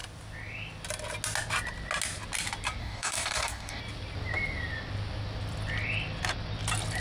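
Metal clinks and knocks of an opened tin can of kidney beans being handled and stirred with a spoon over a stainless steel bowl while the beans are rinsed, a cluster of sharp clicks in the first half and a few more later, over a steady low hum.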